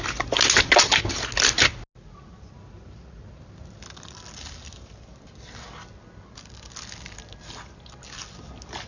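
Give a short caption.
Clear glitter slime being pressed and squeezed by hand, giving a run of sharp pops and clicks in clusters as trapped air bursts out.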